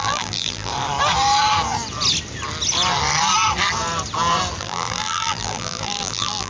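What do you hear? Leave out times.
A flock of white domestic ducks quacking, many short calls overlapping throughout.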